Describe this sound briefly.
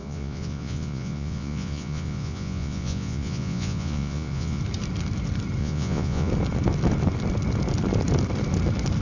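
A large fire burning: a low, noisy rumble with scattered crackles that slowly grows louder.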